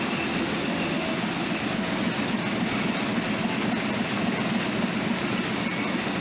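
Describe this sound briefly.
A 2011 Heidelberg Speedmaster SM 74-4 four-colour sheetfed offset printing press running, with a loud, steady, dense mechanical noise.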